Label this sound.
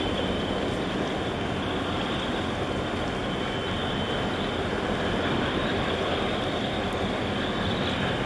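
engine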